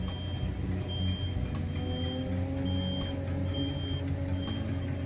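Vehicle warning beeper sounding a steady high beep about once a second over a low engine rumble, from the machinery shunting the unpowered train set along the track.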